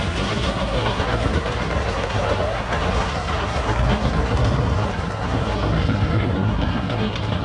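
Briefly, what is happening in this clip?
Tractor engine running under load while it pulls and drives a Jay-Lor vertical TMR feed mixer wagon, the mixer rattling and clattering steadily as it unloads feed along the bunk.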